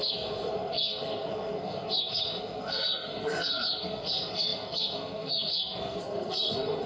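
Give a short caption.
Birds chirping.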